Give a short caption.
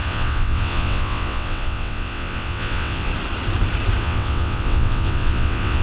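Heavy wind buffeting on the microphone of a camera riding along at racing speed on a downhill skateboard, over the steady rush of skateboard wheels rolling on asphalt.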